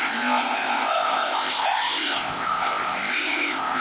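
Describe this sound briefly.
Nitro RC buggy's small two-stroke glow engine revving up and down over and over as it is driven hard, its pitch rising and falling quickly.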